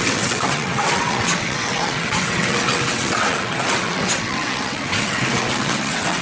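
Heidelberg SBD cylinder press running: a steady mechanical hum with its mechanism clacking about once a second as it cycles.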